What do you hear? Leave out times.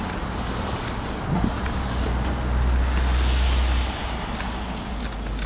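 City road traffic: a steady wash of passing cars.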